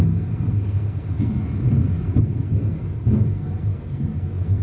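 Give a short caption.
Minibus driving across a steel truss bridge, heard from inside the cabin: a steady low engine and road drone.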